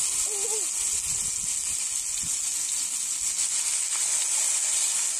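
Lamb steaks sizzling in hot oil on a wide black steel pan as they are laid in: a loud, steady hiss that starts suddenly and cuts off suddenly near the end.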